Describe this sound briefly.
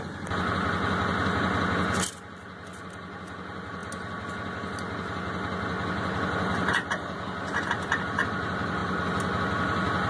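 A vehicle engine running steadily with a mechanical hum, with scattered clicks and clanks. The level jumps abruptly several times.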